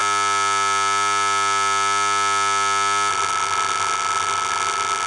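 A loud, steady electric buzzer tone that starts a moment in and holds one unchanging, harsh pitch.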